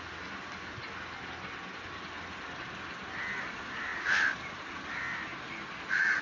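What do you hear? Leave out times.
Indian ringneck parakeet giving four short, harsh calls over a steady background hiss.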